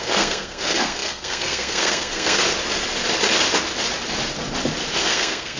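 Clear plastic bag crinkling and rustling as it is handled and pulled off a turntable slipmat, a dense run of crackles.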